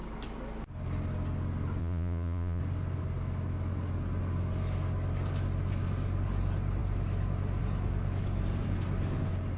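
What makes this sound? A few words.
bus engine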